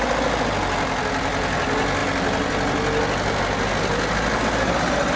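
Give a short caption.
Unimog 421's diesel engine running at low speed as the truck crawls over rough off-road ground, its pitch rising and falling with the throttle.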